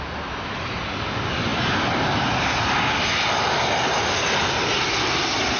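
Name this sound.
jet airliner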